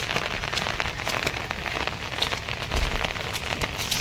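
Rain pattering on an open umbrella's fabric canopy overhead: a steady patter of many small drop ticks.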